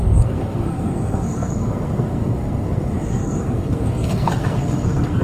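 Small birds giving thin, high-pitched calls several times over a steady low rumble, with a short patch of crackling and clicks about four to five seconds in.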